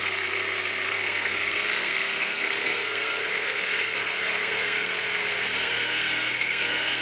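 Hobbywing Max10 brushless motor of a 1:8 RC monster truck on a 4S LiPo battery, spinning the wheels freely in the air with the truck held up on a block: a steady electric whine with gear and drivetrain noise, at about sixty percent throttle.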